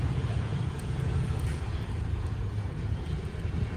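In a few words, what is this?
squirrel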